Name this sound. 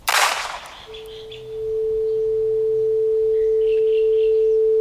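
tone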